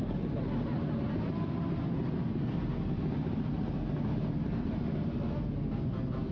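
Motorcycle engines running steadily at idle, with crowd voices mixed in.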